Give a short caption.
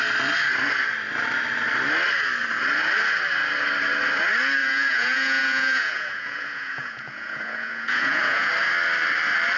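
Snowmobile engine running under the rider, its pitch rising and falling over and over as the throttle is opened and eased.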